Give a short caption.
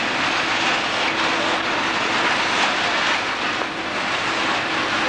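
Narrow-gauge train running: steady rumble and rattle of the coaches on the track, with a light steady hum from the Lxd2 diesel locomotive and scattered clicks from the wheels.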